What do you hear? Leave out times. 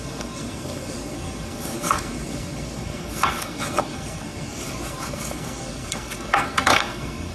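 Chef's knife cutting through limes on a wooden cutting board.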